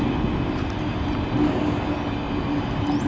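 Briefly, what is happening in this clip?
Steady rumble of distant traffic with a faint, even hum.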